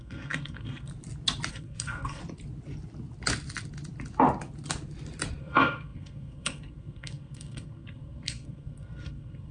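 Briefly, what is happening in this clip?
Close-miked chewing of crab meat, with many short sharp cracks and clicks of crab-leg shell being snapped and pulled apart by hand.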